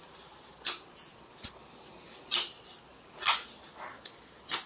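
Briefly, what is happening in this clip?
Real Steel H6 Blue Sheep folding knife on a washer pivot, its blade being flicked open and snapped shut again and again.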